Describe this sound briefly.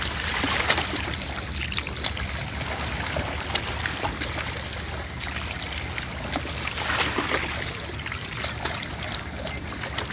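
A boat's motor running low and steady at slow speed.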